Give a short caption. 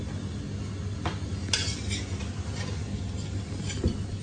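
A few light clinks of tableware over a steady low hum.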